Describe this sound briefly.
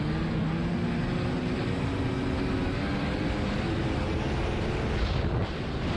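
1984 Yamaha Phazer's 485cc two-stroke twin running at speed under heavy wind and track noise.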